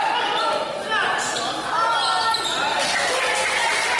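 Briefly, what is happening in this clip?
A basketball game in a large indoor hall: the ball bouncing on the court with repeated short knocks.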